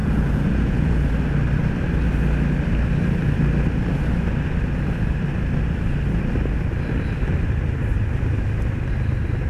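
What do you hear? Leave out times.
Motorcycle engine running steadily at riding speed inside a road tunnel, under a continuous rush of noise with a steady low drone.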